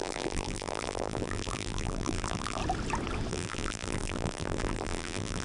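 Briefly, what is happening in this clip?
Water sloshing and splashing.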